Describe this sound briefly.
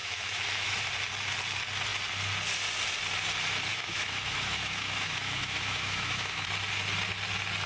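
Water spinach sizzling in hot oil in a wok: a steady hiss, with a low steady hum underneath.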